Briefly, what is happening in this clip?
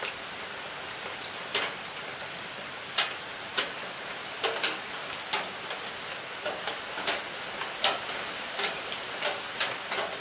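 Steady rain.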